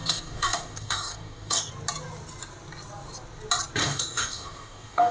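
Metal spoon clinking and scraping against a small bowl in a string of short, irregular taps, as chopped jelly is scooped out into a pot.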